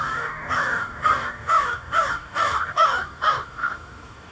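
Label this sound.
crow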